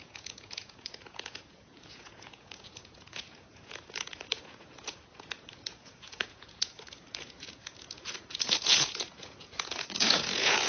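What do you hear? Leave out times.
Crinkling foil Pokémon booster-pack wrapper being handled, with many small scattered crackles and clicks.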